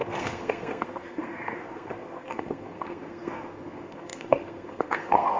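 Dry saltine crackers being chewed with closed mouths: faint crunching and mouth noises, with a short muffled sound from behind a hand over the mouth near the end.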